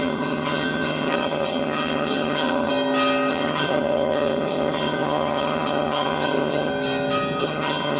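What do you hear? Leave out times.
Bells of the Orthodox Alexander Nevsky Cathedral in Sofia ringing: many bells of different pitches struck in quick, overlapping succession over the steady hum of the deeper bells.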